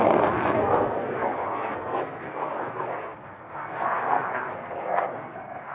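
F-16 fighter jet's Pratt & Whitney F100 turbofan in flight, a loud ragged rumble with uneven pulses that fades as the jet moves away.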